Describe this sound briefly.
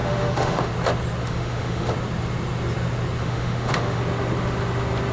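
Canon G1010 ink tank printer running a deep-cleaning cycle to clear clogged print-head nozzles: a steady low hum.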